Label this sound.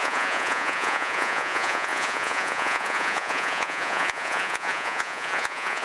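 applause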